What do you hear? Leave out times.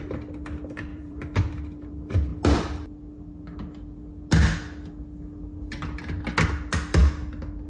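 Plastic VTech Marble Rush track pieces being set down and pressed onto the baseplate: irregular hard plastic clicks, taps and knocks, some sharp and loud, with pauses between, over a faint steady hum.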